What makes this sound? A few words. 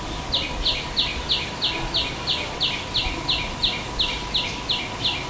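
bird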